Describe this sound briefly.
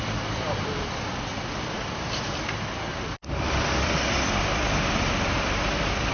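Steady road traffic noise from cars running along a busy road, broken by three brief dropouts. In the third stretch a louder, lower engine rumble sits under the traffic.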